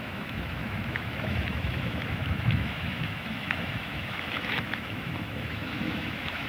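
Wind buffeting the microphone: a low, uneven rumble that swells about two and a half seconds in, with a few faint ticks.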